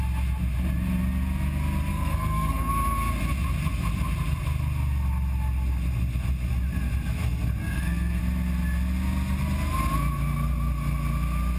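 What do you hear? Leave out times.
Car engine and road rumble heard from inside the car at speed through a poor, heavily rumbling microphone. Revs fall as the car slows from high speed.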